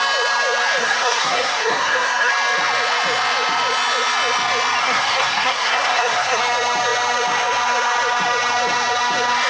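Several handheld megaphone sirens sounding at once, fast yelping sweeps mixed with slow rising and falling wails, over steady blasts of plastic horns: a protest crowd making noise.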